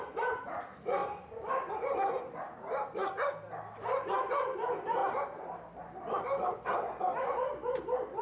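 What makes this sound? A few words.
dog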